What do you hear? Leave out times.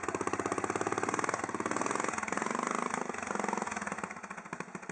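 Classic trials motorcycle engine pulling the bike up a rocky step, the firing pitch rising and falling with the throttle.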